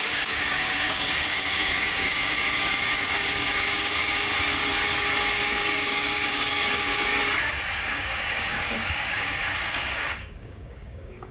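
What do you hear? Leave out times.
Small electric motors and plastic gearing in a motorized Lego Technic model running with a steady whine.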